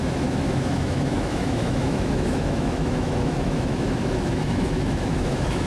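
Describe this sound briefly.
Steady rumble and hiss of a truck driving along a snow-covered road, heard from inside the cab: engine and tyre noise.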